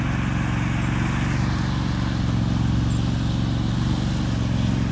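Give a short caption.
Argo 8x8 700HD amphibious ATV's engine running steadily while the vehicle moves through water and out onto land.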